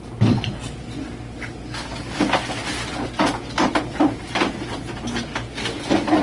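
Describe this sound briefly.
Rummaging for a blender: scattered clicks, knocks and clatter of objects being moved and set down, as the blender jar and base come out onto the tabletop.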